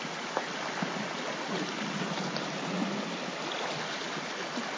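Shallow river water babbling over a stony riffle: a steady rush of water with small splashes and clicks scattered through it.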